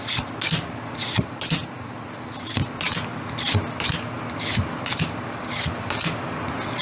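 Pokémon trading cards being flipped one by one from the back of a freshly opened pack to the front, each card giving a short crisp snap against the stack, unevenly spaced about every half second to a second.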